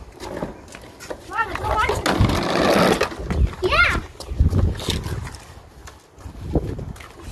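A small child's high-pitched wordless vocalizing: several short babbling and squealing sounds that rise and fall, with a brief burst of rustling noise about two and a half seconds in.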